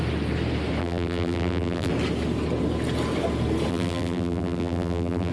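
A boat's engine droning steadily at low pitch, with wind and the rush of sea water over it.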